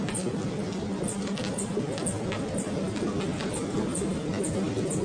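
Nestling birds peeping: a steady run of short, very high chirps, each falling in pitch, about three a second, over a low steady hum.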